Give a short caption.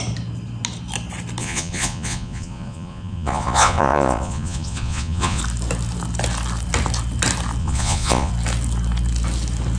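Spoon stirring and scraping cake batter in a plastic tub: irregular scrapes and clicks.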